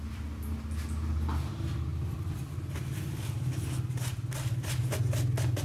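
Coated Scotch eggs frying in hot oil in a pan, with a quick run of sharp crackles in the second half, over a steady low hum.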